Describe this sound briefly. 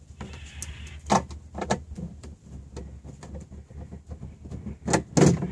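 Scattered clicks, scrapes and knocks of a screwdriver working the screws on a gate opener's hard plastic cover.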